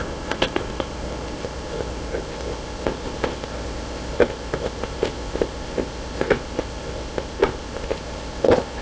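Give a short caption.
Small irregular clicks and ticks of a screwdriver working the facemask clip screws on a football helmet, with hard plastic and metal handling taps.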